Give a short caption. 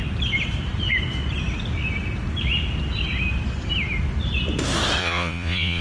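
A dense outdoor chorus of high chirping calls, going on without a break.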